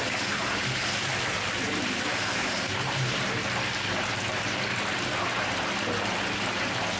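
Duck wings deep-frying in hot oil: a steady, dense sizzle.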